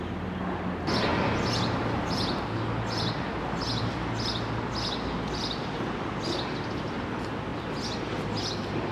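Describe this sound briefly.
City street ambience: a steady low hum of traffic and building machinery.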